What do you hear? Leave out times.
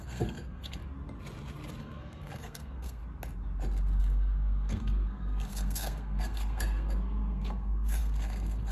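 Pan-fried dumplings being placed one by one into a glazed ceramic pot, with many small clicks and clinks of fingers, nails and food against the pot.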